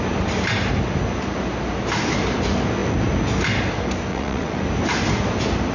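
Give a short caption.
Automatic tobacco pouch packing machine running.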